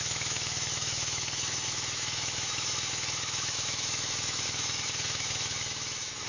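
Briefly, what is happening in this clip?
Single-cylinder stationary diesel engine belt-driving a homemade table circular saw, the blade ripping through coconut wood with a loud hissing cut over a steady chugging engine.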